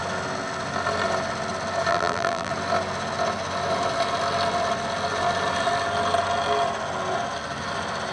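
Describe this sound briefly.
CNC milling machine cutting a metal plate with an end mill under cutting oil: a steady machining noise with a held tone through it, swelling a little now and then as the cutter works.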